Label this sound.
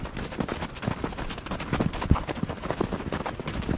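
footsteps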